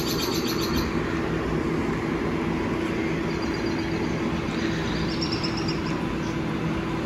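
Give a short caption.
Birds chirping over a steady low hum.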